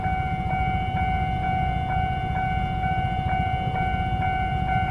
Deyu Rd., Pingzhen Dist., Taoyuan City - Railways
In the railway level road, Traffic sound, Train traveling through
Zoom H2n MS+XY